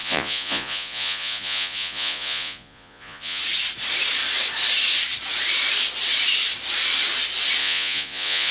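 Pole sander's sandpaper scrubbing back and forth across a drywall ceiling. Quick short strokes come first, then a brief pause about two and a half seconds in, then slower, longer strokes, with another short break near the end.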